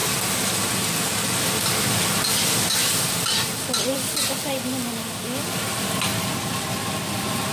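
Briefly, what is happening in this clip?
Squid stir-frying in a wok: a steady sizzle, with a metal spatula repeatedly clanking and scraping against the pan as the food is tossed.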